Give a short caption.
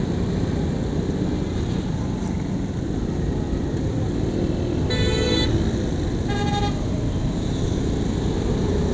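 Street traffic heard from a moving motorcycle: a steady low engine and road rumble.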